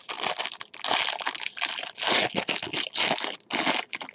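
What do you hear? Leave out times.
Clear plastic wrap being torn and crinkled off trading-card packaging.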